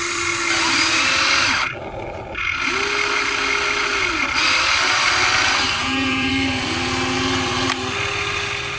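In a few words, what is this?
RC excavator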